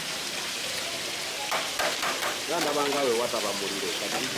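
Chicken sizzling on a metal tray over an open fire, a steady hiss, with four sharp clacks close together about two seconds in.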